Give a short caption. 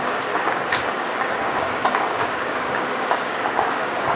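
Stainless pot of chicken soup on an induction cooker coming to the boil.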